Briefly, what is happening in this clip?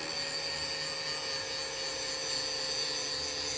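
Handheld angle grinder with a grinding disc running against a steel plate, grinding off mill scale. A steady whine with a grinding hiss, its pitch sinking slightly over the stretch.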